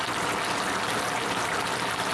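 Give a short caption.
Fish curry simmering in a frying pan: a steady bubbling sizzle with small pops, as the masala cooks down until the oil separates.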